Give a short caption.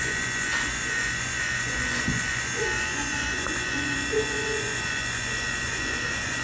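da Vinci 3D pen's filament feed motor running as it extrudes plastic: a steady high whine that wavers slightly in pitch.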